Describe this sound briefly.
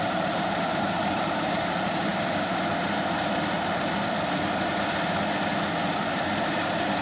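A compact Kubota tractor's engine and the Allis-Chalmers pull-type combine it tows run together while harvesting rice, a steady, loud mechanical drone from the engine, belts and threshing works.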